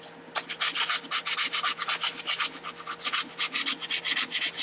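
Stainless steel butter knife rubbed back and forth by hand on 150-grit sandpaper, a quick scratchy rasp at about five strokes a second. It starts about half a second in and stops near the end.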